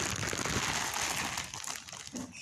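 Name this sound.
plastic bag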